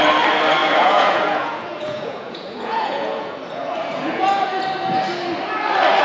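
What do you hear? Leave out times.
Live game sound of a basketball game in a gymnasium: the ball bouncing on the hardwood amid players' and spectators' voices.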